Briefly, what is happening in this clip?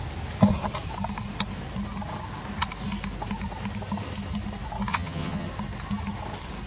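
Steady, high-pitched drone of a forest insect chorus, with a few faint clicks scattered through it.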